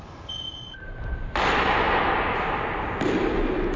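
Longsword sparring: a couple of short, high squeaks of shoes on the wooden floor, then about a second and a half in a sudden loud hit from the sword exchange that echoes off the bare walls of the court, and a second, smaller hit near the end.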